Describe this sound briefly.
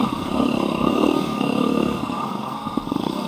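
Husqvarna dirt bike engine running under the rider.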